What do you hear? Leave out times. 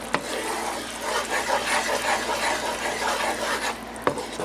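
Soy glaze simmering and bubbling in a nonstick skillet while a wooden slotted spatula stirs and scrapes through it, breaking up a clump of ginger as the sauce cooks down.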